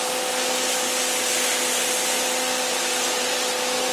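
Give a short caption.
MasterCraft ski boat running at steady towing speed: its engine drone holds one even tone over the rush of the wake water and the wind.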